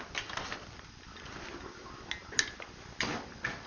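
Hands rummaging through a wicker basket of small tools and items: irregular clicks, clinks and rustles as things are moved about.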